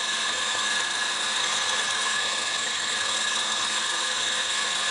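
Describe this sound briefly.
KitchenAid stand mixer running at speed, its wire whisk beating marshmallow mixture in a stainless steel bowl as it thickens: a steady motor whine over the whir of the whisk.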